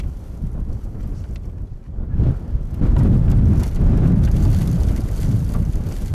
heavy wind knocking around a pair of sleighs. recorder stuck between them. gusts of wind and crackle of ice shards. (sony d50)
Pec pod Sněžkou, Czechia